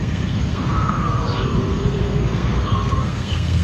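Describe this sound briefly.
Bird calls over a low, steady background of a simmering pan.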